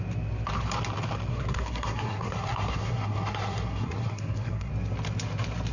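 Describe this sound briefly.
Shredded mozzarella and its packaging being handled and tipped into a pot: soft rustling with scattered light clicks and clinks, over a steady low hum.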